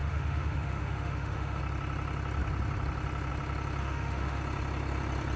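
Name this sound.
tractor engine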